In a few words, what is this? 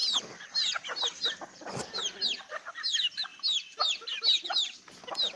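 chicken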